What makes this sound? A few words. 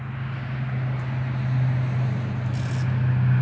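car engine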